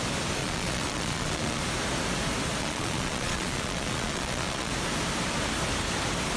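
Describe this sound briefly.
Iguazu Falls waterfall: a loud, steady, unbroken rush of heavy falling water.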